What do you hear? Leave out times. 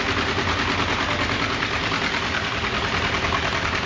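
John Deere two-cylinder tractor engine pulling hard under full load, its exhaust popping in a rapid, steady stream.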